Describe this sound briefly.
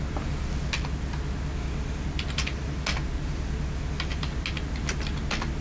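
Computer keyboard being typed on.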